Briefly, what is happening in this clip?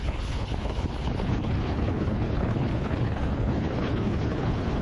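Express passenger train running at high speed: a steady, loud rumble of wheels on rail mixed with wind buffeting the microphone.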